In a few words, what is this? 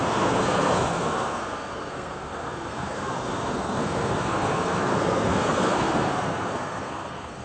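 ocean waves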